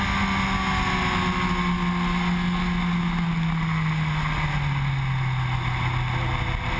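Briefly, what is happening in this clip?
Yamaha R1's inline-four engine ridden hard at speed.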